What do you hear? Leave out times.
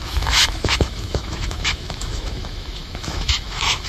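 Footsteps on the forest floor: irregular crunches, snaps and rustles of debris underfoot.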